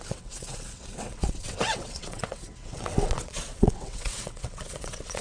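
A zippered fabric backpack being unzipped and pulled open by gloved hands, then its contents handled: zipper sounds, fabric and paper rustling and a few light knocks.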